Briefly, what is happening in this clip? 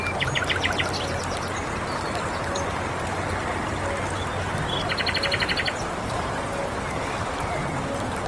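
Forest ambience: steady running water, with birds chirping now and then and giving short, rapid trills several times.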